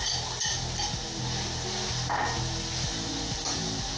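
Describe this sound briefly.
A metal spoon scraping and clinking against a glass bowl and a kadai as food is tipped into the pan and stirred, over a sizzle of frying. There are several sharp clinks.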